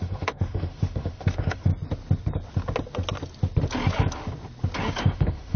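Car engine turning over on the starter motor, a fast, even chugging that does not catch, while the accelerator is pumped.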